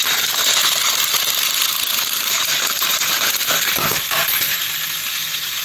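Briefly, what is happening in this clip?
Small electric motors and plastic gears of toy trains whirring steadily as two engines push against each other on plastic track.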